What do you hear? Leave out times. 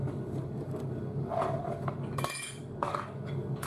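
Light plastic clicks and clinks from the toy washing machine's door and drum being handled.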